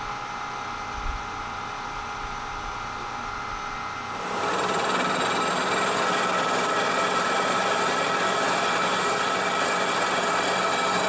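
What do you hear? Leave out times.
Kearney & Trecker horizontal milling machine running a 3.5-inch high-speed-steel shell mill through a 0.045-inch finishing cut on a cast-iron face.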